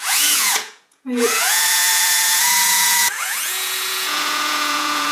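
Cordless drill boring a hole in a wall: a brief rev-up and wind-down, then about a second in it spins up and runs steadily. A little after three seconds the note dips and climbs higher, the drill running on freely with no brick behind the bit.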